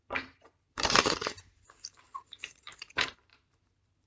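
Deck of tarot cards being shuffled and handled: a short burst of card noise about a second in, then a run of light clicks and taps.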